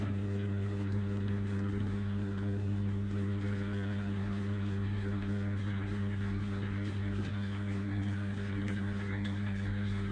Electric Sci-Fi Generator
On-running-off sound of en electrical sphere or generator.
There is no limit to imagination!
electric, fi, field, generator, humm, magic, off, sci, science-fiction, sci-fi, scifi, sphere